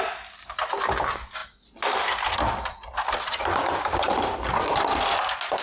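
Plastic lens and bezel of a 2020 Maserati Levante LED headlight being lifted off the housing and set down on a wooden workbench: a run of knocks, rattles and scrapes of hard plastic against plastic and wood, with a sudden loud knock about two seconds in.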